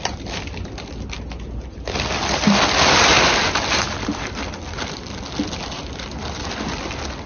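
Thin plastic shopping bags crinkling as they are handled, in one rustle from about one and a half seconds in to about three and a half seconds in. The rest is quiet apart from a few faint ticks.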